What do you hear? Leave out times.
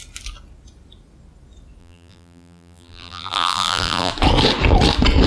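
Crisp fried sweet potato balls being pulled apart by hand, with short crackling tears and one sharp snap.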